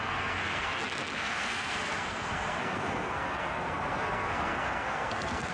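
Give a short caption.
Road traffic passing: a steady rush of tyre noise that swells and fades a couple of times.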